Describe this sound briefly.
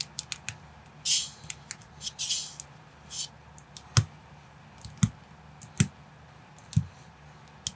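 Plastic building bricks handled and pressed together by hand.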